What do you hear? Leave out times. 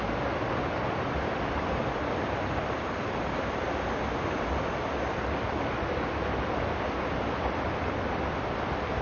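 Steady rushing of a rocky mountain stream, an even hiss of water flowing over stones with no breaks.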